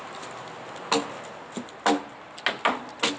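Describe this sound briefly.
An axe chopping into a wooden log.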